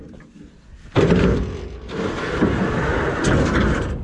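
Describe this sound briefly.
Aluminium trailer loading ramps being handled.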